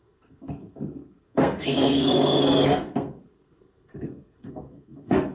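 Sumake inline cordless screwdriver's brushless motor whirring as it runs a screw down for about a second and a half, ending in a sharp click as the auto-shut-off clutch trips at the set torque. Light knocks of handling follow, and a second screw starts running down near the end.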